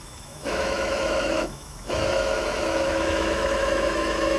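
Small AC servo motor (100 W JMC iHSV57) driving a Taig CNC mill's 20 TPI leadscrew at 75 inches per minute: a steady multi-tone whine that starts about half a second in, drops out briefly about two seconds in, and stops again just before the end as the axis pauses. An extra noise runs with it, which the operator suspects is tubes hitting the inside of the 3D-printed plastic mount; the motor itself runs smoothly.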